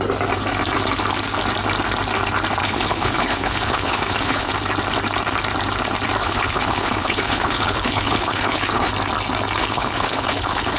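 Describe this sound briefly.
Beef-tendon stew simmering in a hammered aluminium pot: a steady fine crackle of bubbling and sizzling over a low steady hum.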